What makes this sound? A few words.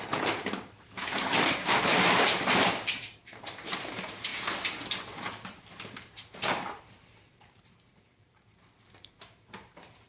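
bag rustling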